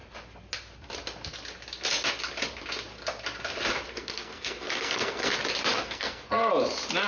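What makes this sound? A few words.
plastic bag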